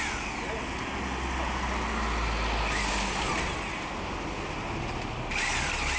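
Electric drill with a paddle mixer stirring a grey mortar-like mix in a plastic bucket; the motor's whine rises and falls in pitch as its speed changes, and the sound grows louder about two-thirds of the way through.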